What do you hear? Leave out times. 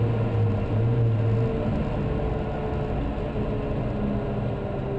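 Supercharged 1.6-litre Toyota 4A-GZE twin-cam four-cylinder of a race Corolla, heard from inside the stripped cabin, running hard on track. The engine note holds steady.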